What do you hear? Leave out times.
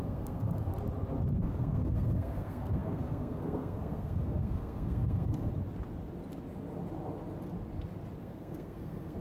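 Wind buffeting the camera's microphone: an uneven low rumble that swells and drops in gusts, strongest in the later part.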